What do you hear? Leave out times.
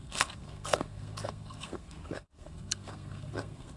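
Close-up chewing of mouthfuls of blanched beef shank, with many sharp crunching clicks.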